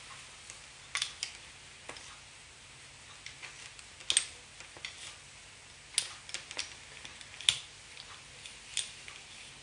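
Small fly-tying scissors snipping off excess marabou at the hook: a series of sharp little clicks at irregular intervals, the loudest about seven and a half seconds in.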